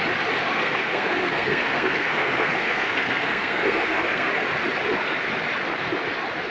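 Waterfall: a steady rush of falling water, with no rhythm or tone in it.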